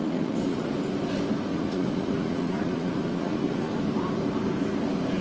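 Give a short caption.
Cabin sound of a 2009 Orion VII NG diesel-electric hybrid city bus: a steady running hum from the drive.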